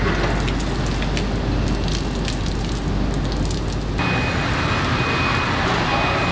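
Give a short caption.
Cheese-factory background noise: a steady machine hum and hiss with a few short clatters.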